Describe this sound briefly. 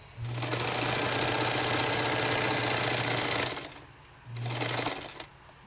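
Bernina 830 Record sewing machine stitching a hem in canvas.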